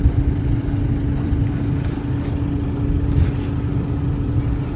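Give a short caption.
A vehicle engine idling steadily, a constant low hum over a rumble, with scattered light clicks over it.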